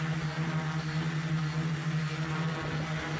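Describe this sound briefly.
Multirotor drone's electric motors and propellers running steadily, a loud buzzing hum picked up close by the camera it carries, its upper tones wavering slightly as the motors adjust.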